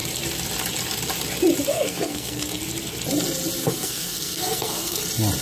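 Leg of mutton frying in a grill pan: a faint steady sizzle, with a few short knocks of metal tongs against the pan as the meat is turned.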